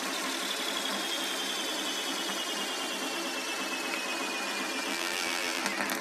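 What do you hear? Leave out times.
A small green plastic tube flicked into a spin lying flat on a desk.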